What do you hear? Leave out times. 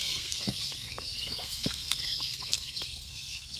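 Close-miked eating sounds: open-mouthed chewing, lip-smacking and sharp wet mouth clicks as liver curry and rice are eaten by hand. Underneath runs a steady high-pitched outdoor background.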